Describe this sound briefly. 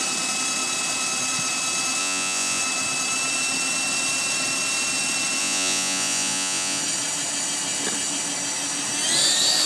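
MJX F45 RC helicopter's electric motor and rotors spinning up.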